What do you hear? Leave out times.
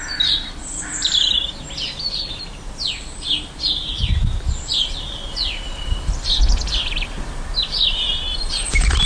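Small garden birds chirping and calling throughout.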